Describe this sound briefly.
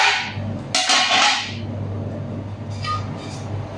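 Removable metal cooking plates of a Kenwood sandwich toaster clattering and scraping as they are handled, set down and slid into the box, in about six short rattles and knocks.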